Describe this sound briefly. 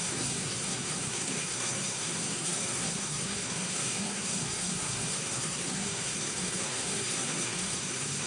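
Steady electric machinery hum from the running Monarch Series 90 lathe setup, its phase converter and coolant pump, with coolant pouring in a stream onto the carriage and chip pan.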